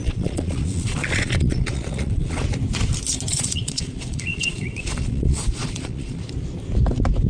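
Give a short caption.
Rustling and handling of a canvas-and-nylon swag as it is pulled over a stretcher-bed frame, with scattered clicks and knocks from the frame and fittings. A steady low rumble of wind on the microphone runs underneath.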